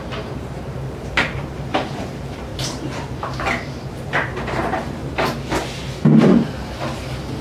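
Scattered light knocks and clicks, with one louder thump about six seconds in, over a steady low hum.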